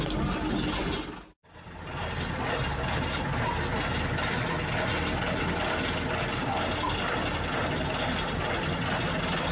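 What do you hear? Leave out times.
A vehicle's back-up alarm beeping steadily on and off over heavy machinery noise at a garbage dump. After a short break the beeping has stopped, and garbage truck engines keep running with a low rumble.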